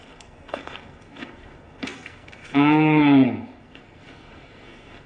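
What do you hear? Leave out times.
Chewing crunchy homemade honeycomb toffee: a few scattered crunches.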